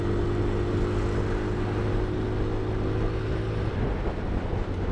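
Honda CG 160 Titan's single-cylinder four-stroke engine running at steady cruising speed, with wind and road noise. Its steady note fades about four seconds in.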